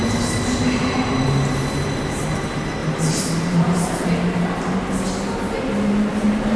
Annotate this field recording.
Bahnhof Hardbrücke, Zürich, Halle